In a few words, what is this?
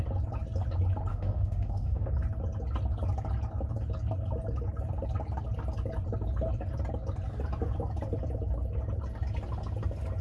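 water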